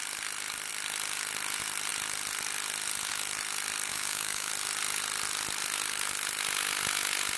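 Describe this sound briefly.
DeWalt 20V MAX XR 3/8-inch brushless impact wrench hammering without a break as it drives a 3/8 by 12 inch bolt into a log.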